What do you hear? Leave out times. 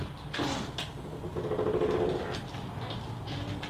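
Small knocks and rustles.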